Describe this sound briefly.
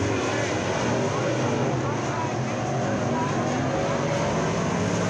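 Dirt late model race cars running laps around a dirt oval. Several engines blend into one loud, continuous noise that rises and falls in pitch as the cars pass.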